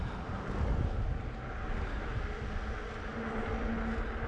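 Wind buffeting the microphone of a camera riding along on a bicycle, a heavy uneven low rumble mixed with road noise. A steady humming tone joins in about three seconds in.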